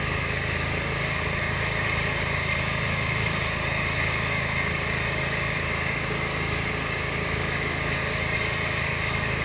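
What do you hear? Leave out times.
SD1 Minisport light aircraft's engine and propeller running at a steady, unchanging drone in flight.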